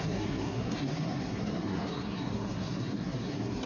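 Wooden-spoked wheels of a hand-pulled rickshaw rolling and rattling steadily over concrete, heard from the passenger seat, with a sharp knock just before the end.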